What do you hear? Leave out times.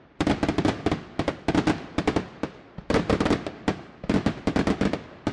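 Daytime aerial fireworks.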